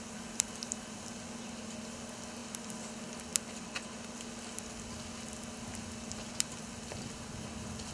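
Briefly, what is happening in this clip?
Food sizzling on a small grill's grate and in a cast-iron skillet, with scattered crackles and pops over a steady low hum.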